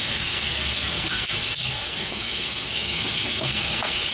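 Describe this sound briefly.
Butter melting and sizzling in a small metal tadka pan over a low gas flame: a steady fine hiss.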